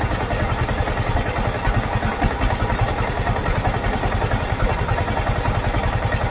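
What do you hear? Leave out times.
Motorcycle engine idling steadily while stopped, picked up by the dashcam's microphone.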